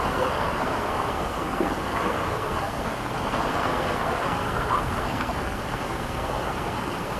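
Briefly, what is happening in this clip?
Wind buffeting the microphone.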